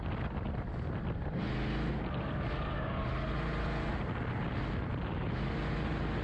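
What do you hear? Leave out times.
Ford Outlaw figure-8 race car's engine heard from inside the cockpit, running hard at racing speed. Its pitch rises and falls repeatedly as the throttle is worked through the track, with wind noise on the microphone.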